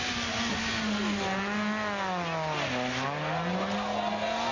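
Small rally hatchback's engine running hard on the stage. The revs drop about three seconds in, then climb again as the car comes out of the corner and tips onto two wheels.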